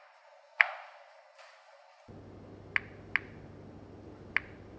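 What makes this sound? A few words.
Geiger counter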